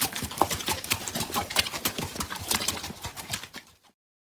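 Hooves of pack mules clip-clopping on a rocky trail as the mule string walks past, many uneven strikes. The sound cuts off about four seconds in.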